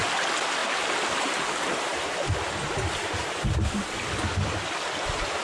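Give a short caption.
Shallow creek water rushing over rocks, a steady hiss.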